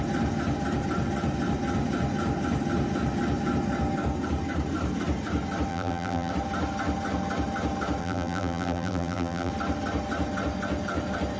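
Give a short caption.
Rubber preforming machine running steadily.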